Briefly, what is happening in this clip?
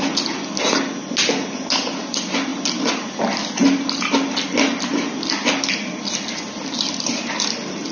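Close-up eating sounds: fingers mixing soft khichdi on a banana leaf and mouth chewing, heard as many irregular small clicks and squelches.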